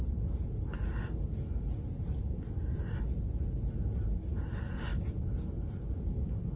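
Small paintbrush dabbing and brushing paint onto drawing paper: soft, scratchy strokes coming in short bursts every couple of seconds, over a steady low hum.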